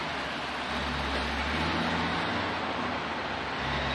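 Road traffic crossing a steel-truss lift bridge: cars' tyre and engine noise as a steady rush, with an uneven low rumble underneath.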